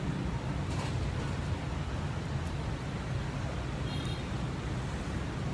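Steady low rumble of street traffic, with a faint click about a second in and a brief faint high tone near the end.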